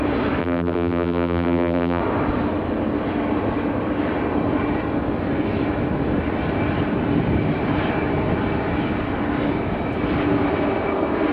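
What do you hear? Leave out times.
Airbus A321 airliner's jet engines running, a loud, steady noise with a constant low hum and a faint high whine throughout.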